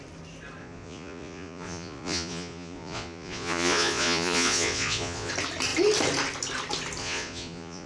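Water sloshing and splashing in a plastic basin as hands push floating water balloons about, in uneven swells, loudest about five and a half seconds in.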